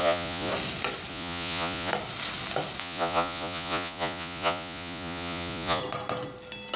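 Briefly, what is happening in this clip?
Chopped onions sizzling in oil in a handleless metal kadai as they brown.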